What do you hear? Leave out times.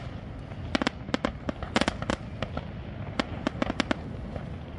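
Fireworks display: many sharp bangs and crackles from bursting shells in quick succession, over a steady low rumble.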